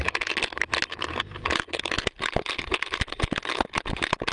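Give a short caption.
Dense rattling and knocking from a GoPro and its harness worn by a running dog, jostled with every stride.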